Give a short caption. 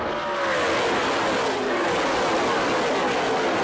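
A pack of NASCAR Camping World Truck Series race trucks passing close by, their V8 engines running hard.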